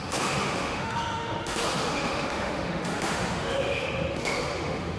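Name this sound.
badminton rackets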